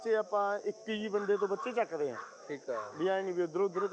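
Men talking in conversation, over a steady, high-pitched insect chirring behind the voices.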